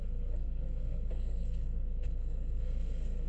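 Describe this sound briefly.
Steady low rumble of a van engine idling, heard from inside the cab, with a few faint clicks over it.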